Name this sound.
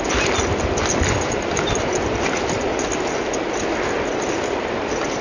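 footsteps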